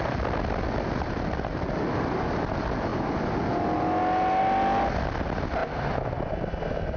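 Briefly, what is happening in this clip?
Onboard sound of a race car's Alfa Romeo 1490 flat-four boxer engine at racing speed, its pitch climbing again and again as it accelerates and dropping back between pulls, over a rush of air noise in the open cockpit.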